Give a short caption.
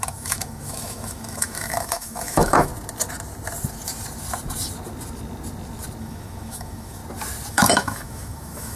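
Handling noises from a yellow rubber sleeve being stretched over a small black plastic housing: scattered clicks and rubbing.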